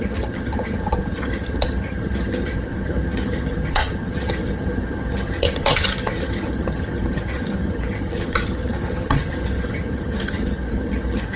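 Light metal clicks and taps of watchmaker's tweezers and screwdriver on a quartz watch movement and its metal case holder: a few sharp, irregularly spaced clicks, the loudest cluster about five and a half seconds in, and a duller knock about nine seconds in.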